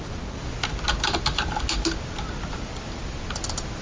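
Computer keyboard typing: a quick run of keystrokes about a second in, entering a login password, then a short burst of sharper clicks near the end.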